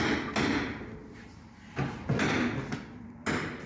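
Loud bangs in three pairs, each pair about half a second apart, the knocks of doors or panels being shut.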